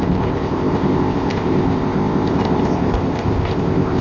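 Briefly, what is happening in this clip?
Cabin noise of a Boeing 737 MAX taxiing: a steady rumble from its CFM LEAP-1B engines at idle and from the airframe rolling over the taxiway.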